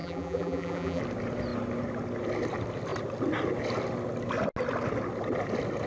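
Water lapping and splashing around a kayak, with wind on the phone's microphone; the sound drops out briefly about three-quarters of the way through and changes near the end at a cut between clips.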